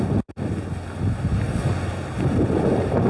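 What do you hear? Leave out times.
Strong wind buffeting the microphone, with wave and boat noise aboard a small boat at sea: a loud, steady rumbling roar, broken by a few abrupt brief dropouts.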